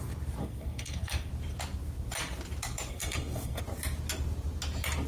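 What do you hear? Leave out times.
Hand ratchet clicking in short, irregular runs as the thermostat housing bolts on a small-block Chevy 350 are run down, over a low steady hum.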